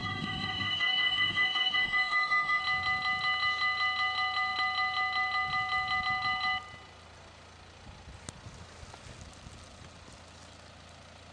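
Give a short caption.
Level crossing bells ringing rapidly and without a break, a high ringing with a fast pulse, as the crossing closes.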